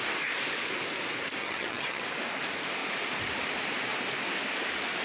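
Steady rain falling on the woodland leaves and undergrowth, an even hiss with a few faint drop ticks.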